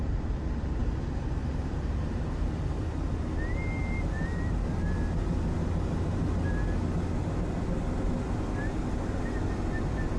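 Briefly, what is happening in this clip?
Car driving along a winding road, heard from inside the cabin: a steady low rumble of engine and tyre noise. A few short, faint high chirps sound over it now and then.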